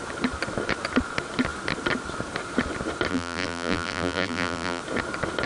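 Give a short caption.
Footsteps and brushing through dry leaf litter and undergrowth: a dense run of irregular crackles and scratches, with a faint steady high tone underneath.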